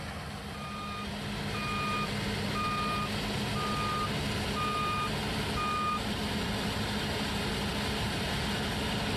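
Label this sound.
combine harvester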